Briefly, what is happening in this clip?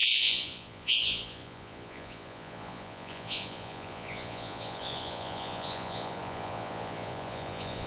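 Three-wattled bellbird calling.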